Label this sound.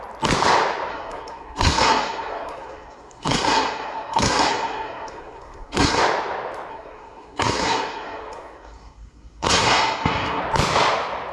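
pistol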